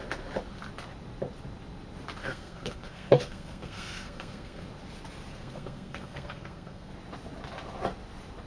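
Small knife blade shaving thin slivers off the edge of a piece of leather: quiet, irregular short scrapes and clicks, the loudest about three seconds in.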